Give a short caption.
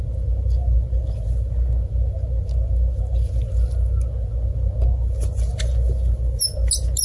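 Small screwdriver and gloved hands working screws and parts inside an open laptop: scattered faint clicks and a few short high squeaks, over a steady low hum.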